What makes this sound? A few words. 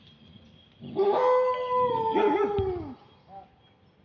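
wolf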